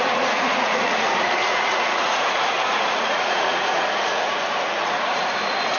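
Steady din of a large football stadium crowd, an even wash of many voices with no single sound standing out.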